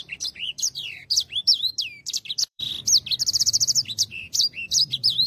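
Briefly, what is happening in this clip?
Edel sanger, a small caged finch-like songbird, singing a fast, continuous run of high twittering chirps and trills.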